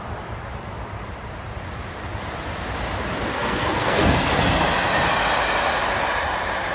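Class 37 diesel locomotive passing close by, hauling a coach, its noise building about halfway through and staying loud as it goes past, with wind buffeting the microphone.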